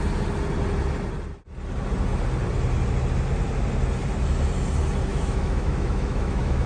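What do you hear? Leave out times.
Hino AK3HR Ranger bus's diesel engine running steadily under way.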